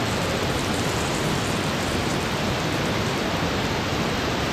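Potato chunks sizzling steadily as they fry in hot refined oil in a steel kadai.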